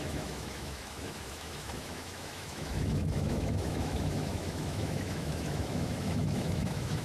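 Steady rushing water noise, with a deep rumble that swells in about two and a half seconds in and holds.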